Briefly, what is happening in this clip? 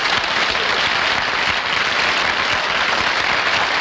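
Studio audience laughing.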